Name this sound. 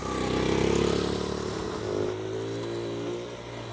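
motorcycle engine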